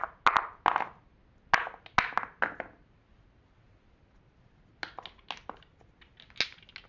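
Small glass paint bottles knocking and clinking against each other and the tabletop as they are tipped over and gathered up, in four short bunches of quick taps.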